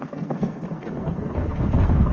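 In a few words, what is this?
wind noise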